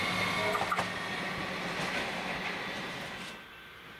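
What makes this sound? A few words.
electric train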